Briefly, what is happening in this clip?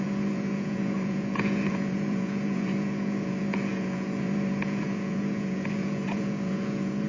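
A steady low hum with several fainter steady tones above it.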